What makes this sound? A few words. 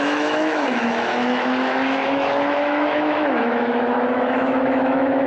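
race car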